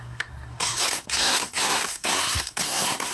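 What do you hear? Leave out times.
Power tool running in several short bursts with mechanical clicking, fastening the bolts of engine case covers on a motorcycle.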